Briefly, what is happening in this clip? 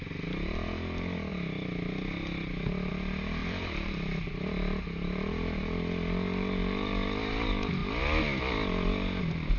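Dirt bike engine heard from on the bike while riding a trail, its pitch rising and falling with the throttle.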